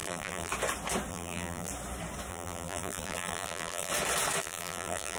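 Scattered light clicks and taps of cooking, with a soft rustle that grows in the second half: a wooden spatula stirring onions in a non-stick frying pan and a plastic bag of penne being handled.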